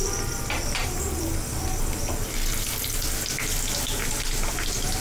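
Whole coriander seeds and chopped green chillies frying in hot oil in a kadhai: a steady sizzle, with sharp crackles and pops that grow thicker about halfway through.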